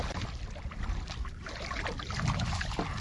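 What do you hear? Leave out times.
Hooked small redfish thrashing and splashing at the water's surface beside the boat while being reeled in, in two bouts, over steady wind rumble on the microphone.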